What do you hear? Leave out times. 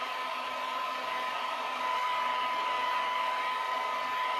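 Corded electric drill with a mixing paddle running steadily at speed, stirring liquid in a plastic bucket.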